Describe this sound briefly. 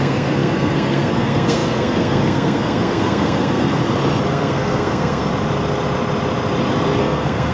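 Asphalt milling machine (cold planer) running, its diesel engine and cutting drum chewing up the road surface while the conveyor feeds a dump truck, with a high thin whine over the steady mechanical noise.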